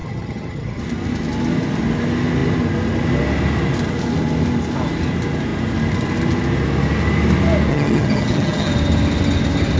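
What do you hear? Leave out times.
Inside a Plaxton Centro bus on the move.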